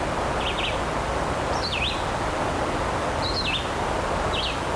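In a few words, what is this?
bird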